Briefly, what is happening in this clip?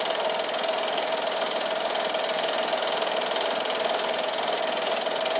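8mm film projector running: a steady mechanical whir over an even hiss, with one constant mid-pitched hum.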